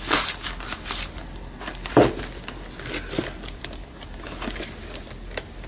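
Sheets of sticker paper rustling and flapping as they are flipped through in a box, with a sharp tap about two seconds in and a few faint clicks after.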